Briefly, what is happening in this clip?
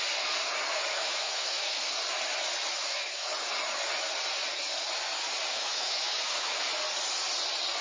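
Steam cleaner's floor tool hissing steadily as it jets steam onto carpet.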